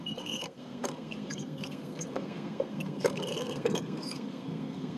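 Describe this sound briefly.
Hand-cranked hive lifter raising the heavy, honey-filled upper boxes of a hive: scattered clicks and knocks of the pulley and lifting arms.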